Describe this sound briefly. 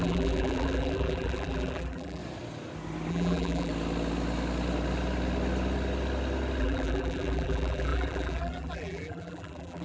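Detroit Diesel engine of a semi truck heard from inside the cab, pulling through the gears: its drone climbs in pitch in each gear, with four short dips where it shifts up.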